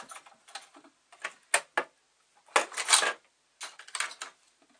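Small metal parts of a Frister Rossmann sewing machine's bobbin and hook area clicking and rattling as they are taken apart by hand to clear a jam. There are a couple of sharp clicks about one and a half seconds in and a louder clatter around two and a half seconds in.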